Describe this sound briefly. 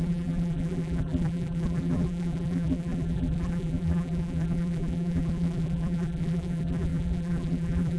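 Air conditioning running: a steady, loud low rumble with a faint hiss above it.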